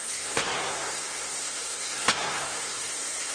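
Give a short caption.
Heavy forging hammer striking a red-hot steel workpiece.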